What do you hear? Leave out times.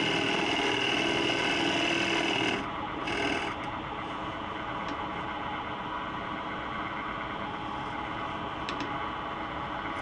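Turning tool cutting into a wooden disc spinning on a Laguna Revo 12/16 lathe, hollowing a recess in its face: a steady scraping, shaving noise.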